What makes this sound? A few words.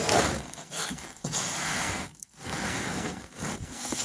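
ice scraping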